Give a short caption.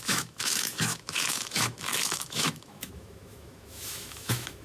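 Hands squeezing and kneading slime, giving quick runs of sticky clicks, crackles and pops.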